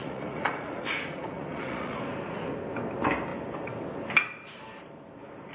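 ABB FRIDA dual-arm assembly robot at work: a steady hum from its moving arms, broken by about five short hissing bursts and clicks as its grippers act, with a sharp click about four seconds in. The hum drops off soon after.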